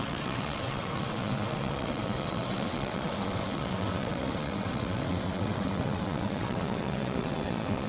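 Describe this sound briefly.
Jet engines of a Boeing C-32A running steadily as the aircraft rolls along the ground, a loud even noise with a faint steady whine in it.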